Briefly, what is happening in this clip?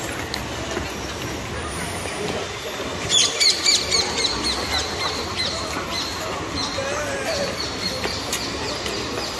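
Outdoor city ambience: a steady low traffic rumble and passers-by talking.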